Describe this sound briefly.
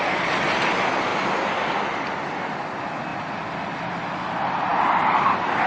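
Motorway traffic: vehicles passing in swells of tyre and engine noise.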